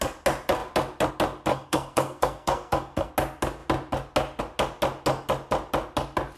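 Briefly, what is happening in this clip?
Schnitzel cutlets being pounded flat with the flat side of a meat mallet on a wooden cutting board.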